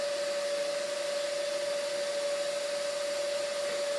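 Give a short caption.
Ribbon blender running: a steady motor and drive hum with a constant high whine.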